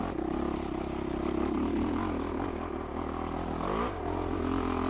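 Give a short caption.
Honda CRF450 four-stroke dirt bike engine under way on a trail, its revs rising and falling again and again as the throttle is worked, with some rattle from the bike over rough ground.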